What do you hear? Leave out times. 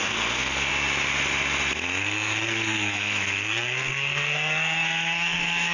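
Maruyama BIG M 26 cc two-stroke brush cutter engine idling.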